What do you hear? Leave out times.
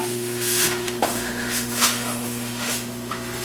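Handling noise.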